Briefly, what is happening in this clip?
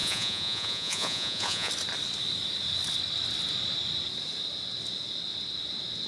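Night insects, most likely crickets, chirring in a steady high-pitched trill.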